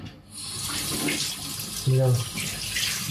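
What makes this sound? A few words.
water tap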